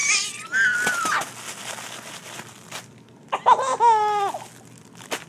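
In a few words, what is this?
baby laughter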